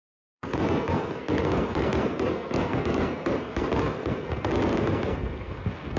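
Aerial fireworks display going off: a dense, loud run of booms and crackling bursts that starts suddenly about half a second in.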